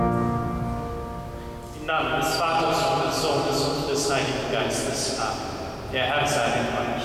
Altenberger Dom - church service
evening church service at altenberger dom. the priest talks about insurances, old-age plans and eternity. it's a bit confused...